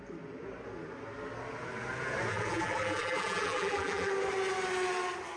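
1000cc racing superbikes passing at full speed, their engine note growing louder as they approach, peaking about halfway through, then dropping in pitch and fading as they go by.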